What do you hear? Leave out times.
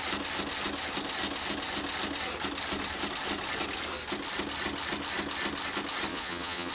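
PCB auto insertion machine running, cutting taped axial resistors from their tape and pressing them into a circuit board. It makes a fast, even clatter of mechanical clicks over a steady hiss.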